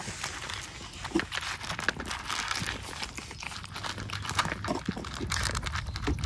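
Cats eating, crunching their food: a faint, irregular run of small crunches and clicks.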